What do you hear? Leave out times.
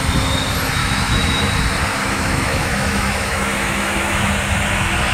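Brushless electric hub motor of an 18 inch 48V/52V 1000W rear wheel spinning with no load, a steady drone with a faint low hum that holds without change.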